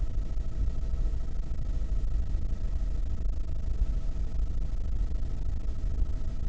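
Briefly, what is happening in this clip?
Helicopter cabin noise in flight: a loud, steady low rumble from the rotors and engine, with a constant whine held on one pitch and its overtone.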